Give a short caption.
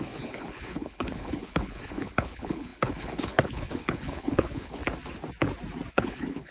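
Footsteps knocking on the wooden planks of a boardwalk trail, a brisk, uneven run of hollow knocks.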